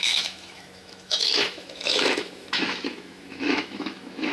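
Crunching and chewing of the Paqui One Chip Challenge tortilla chip, bitten and chewed by two people. Short crisp crunches come about every half second to second.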